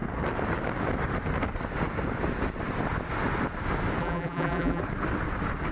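Wind buffeting the microphone as the camera moves along a road: a steady low rush with rapid flutter and no clear engine tone.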